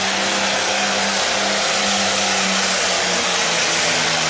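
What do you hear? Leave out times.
Turbocharged diesel engine of a Limited Pro Stock pulling tractor running flat out under full load while dragging a weight sled.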